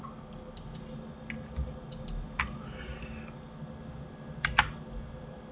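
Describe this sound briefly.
Computer keyboard and mouse clicks, scattered and sharp.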